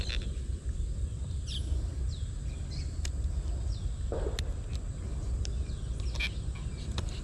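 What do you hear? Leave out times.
Birds calling with many short chirps over a steady low rumble, with a few sharp clicks.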